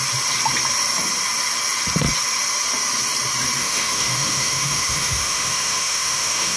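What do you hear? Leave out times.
Bathroom faucet running steadily into the sink while hands are rinsed under the stream.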